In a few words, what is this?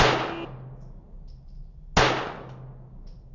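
pistol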